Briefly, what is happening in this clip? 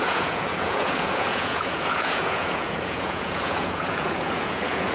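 Sea water washing and splashing, with wind buffeting the microphone.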